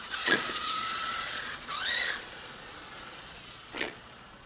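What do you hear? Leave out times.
Radio-controlled cars running on asphalt.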